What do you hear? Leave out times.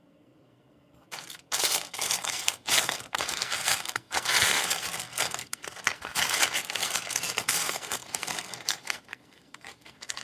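Pieces of rough opal clattering and clicking against each other and the tray as a hand rummages through the pile.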